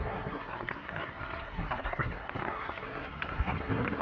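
Rain falling on a river and an inflatable boat, a steady patter of many small drop ticks, with one sharp knock right at the start.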